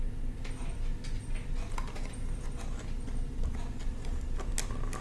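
Paperboard card box being opened by hand: scattered light clicks and taps as the cardboard flap is worked loose, with a sharper crackle near the end.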